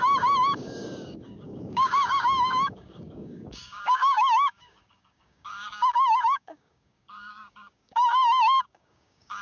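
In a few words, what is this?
goose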